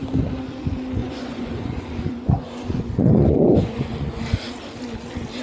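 Wind and handling noise on a phone microphone carried on a moving bicycle: low rustling with small knocks and a louder burst of rumble about three seconds in, over a faint steady hum.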